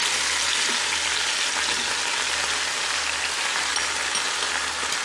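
Beef ribs searing in hot oil in a Ninja Foodi pot: a steady sizzle as sliced mushrooms go in. A few light clicks about four seconds in, as a spatula scrapes the mushrooms out of a glass bowl.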